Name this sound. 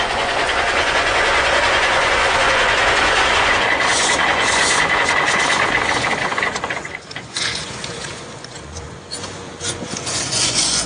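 toy truck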